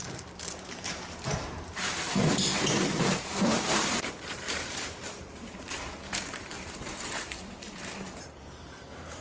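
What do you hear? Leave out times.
Intermittent clatter and knocks of kitchen containers and utensils being handled on a counter.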